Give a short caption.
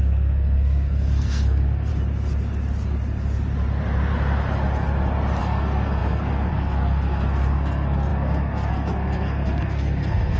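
Steady low hum of a diesel-powered lake freighter's engines carried across the water.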